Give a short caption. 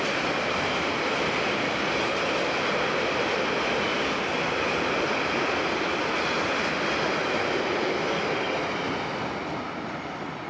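A train comes up the line and runs past along the platform.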